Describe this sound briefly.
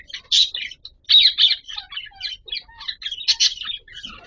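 Budgerigars singing: a rapid, continuous chatter of chirps and warbles with only brief pauses.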